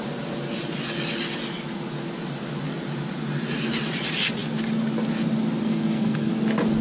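Pencil scratching as lines are drawn along a metal square on pattern board, in two short strokes, over a steady shop hum. A single sharp tap near the end.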